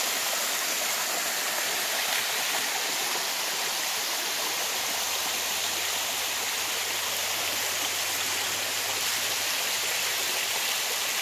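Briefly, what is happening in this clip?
A tall waterfall's steady rush of falling and splashing water, its flow only modest.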